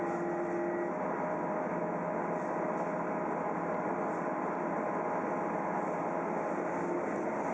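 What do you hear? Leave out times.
Interior running noise of a diesel railcar travelling at speed: a steady rumble of wheels on rail and the engine, with faint whining tones.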